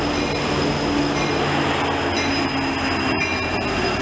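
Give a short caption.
A freight train rolling slowly through rail yard tracks, its steel wheels giving a steady high squeal over a continuous rumble of cars on the rails.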